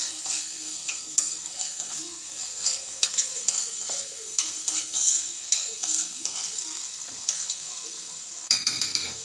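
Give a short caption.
Diced food sizzling as it is stir-fried in a frying pan, with a utensil scraping and tapping against the pan in quick, uneven clicks.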